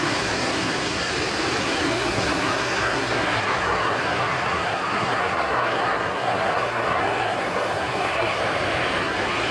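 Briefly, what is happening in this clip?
Airbus A320 jet engines as the airliner touches down and rolls out along the runway: a steady jet whine with a thin high tone.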